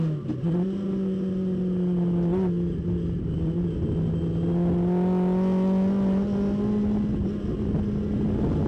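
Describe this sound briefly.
Datsun 510 race car's engine running at high revs in fifth gear, heard from inside the cabin.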